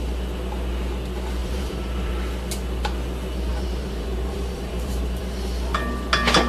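A steady low hum, then near the end a quick run of metallic clinks and scrapes with a slight ring as a spoon scrapes condensed milk out of an open tin can into a cast iron pot.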